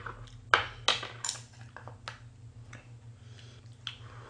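Chopsticks clicking and tapping against each other and the bowl while picking up food, with four sharp clicks in the first two and a half seconds and softer handling noises after, over a low steady hum.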